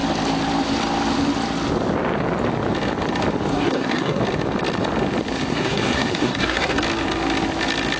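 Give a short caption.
A small fishing boat's outboard motor running steadily under way, with water rushing past the hull and wind buffeting the microphone.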